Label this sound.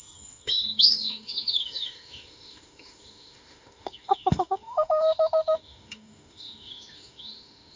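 chicken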